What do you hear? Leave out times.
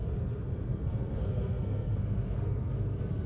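Steady road and engine noise inside a moving car's cabin while cruising on a motorway: an even low rumble of tyres and engine that does not change.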